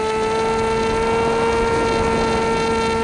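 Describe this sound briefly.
Brushless electric motor and propeller of an Easy Star RC plane whining steadily, heard from on board.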